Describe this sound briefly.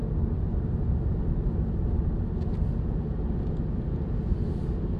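Steady in-cabin drone of a 2018 Ford Mustang GT's 5.0 L V8 and its tyres on a wet interstate at highway speed.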